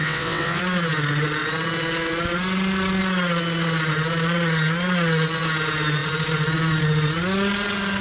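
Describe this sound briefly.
Handheld sander running against the fiberglass keel patch, knocking down its high edges. The motor hum wavers in pitch as it is pressed and moved.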